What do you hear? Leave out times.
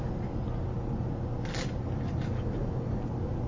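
Plastic Lego pieces clicking as they are handled and pressed together: a few faint clicks.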